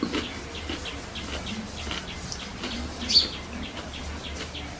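Small birds chirping repeatedly, several short high chirps a second, the sharpest a little past three seconds in. Under them are faint wet mouth and water sounds from eating out of a basin of water.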